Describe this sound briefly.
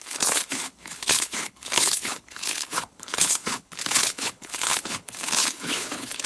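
Hands squeezing and kneading foam-bead slime: a dense, crisp crackling and popping as the slime and beads snap between the fingers.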